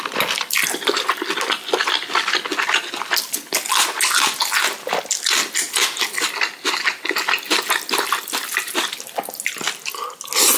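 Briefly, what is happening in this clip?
Close-miked eating of spicy cold noodles.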